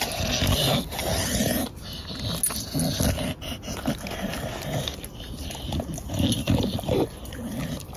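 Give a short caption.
Dog chewing and tearing at raw whole black chickens, with irregular bursts of wet crunching and biting through meat and bone.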